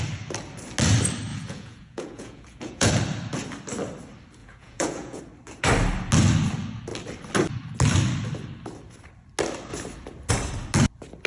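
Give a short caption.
Basketball bouncing on a gym court floor: about a dozen irregular thuds, each with an echoing tail in the large hall.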